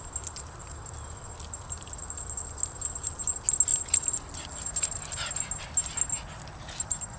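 A dog whining: a short falling whine about halfway through and a low whine near the end. Under it, a steady low rumble and scattered clicks and jingles, typical of dog tags and a handheld camera on the move.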